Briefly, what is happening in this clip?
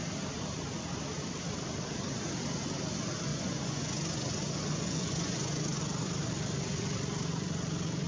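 Steady road traffic noise.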